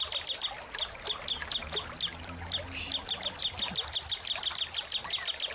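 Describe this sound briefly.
Bar-winged prinia (ciblek) singing a fast run of sharp, high chips.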